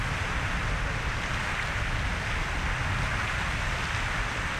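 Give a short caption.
Riverside Geyser erupting: a steady hiss of steam and water spray that does not let up.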